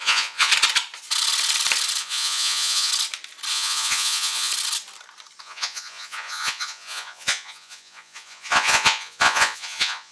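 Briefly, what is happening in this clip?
Hand tools shaving and scraping the cedar strips of a canoe hull.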